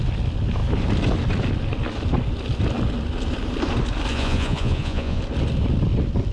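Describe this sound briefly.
Wind buffeting a chest-mounted camera's microphone while riding a mountain bike, over a steady rumble of tyres on the trail and frequent short clicks and knocks from the bike rattling over rough ground.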